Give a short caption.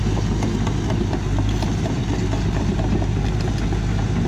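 Sany SY215C crawler excavator working, its diesel engine running steadily.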